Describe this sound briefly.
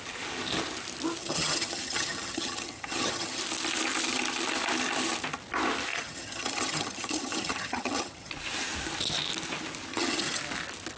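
Hands crushing dry soap curls and slivers into crumbs and powder: quiet, irregular crunching and crackling.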